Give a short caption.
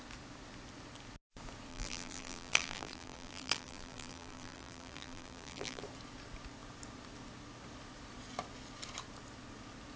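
Scattered light pats and clicks as cats dab at treats floating in a water-filled plastic tub, over a steady low hum.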